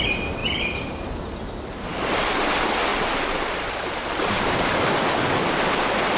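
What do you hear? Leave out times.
Outdoor ambience.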